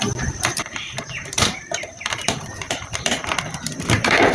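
Small scattered clicks and scrapes of a screwdriver working a wire into a screw terminal on a plastic switchboard, with a louder knock and rattle about four seconds in.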